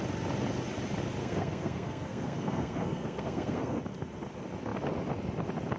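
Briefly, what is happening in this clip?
Motorcycle running at a steady cruising speed, heard from the rider's seat, with wind rushing over the microphone and road noise.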